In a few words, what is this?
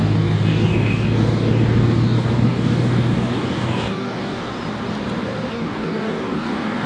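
car engine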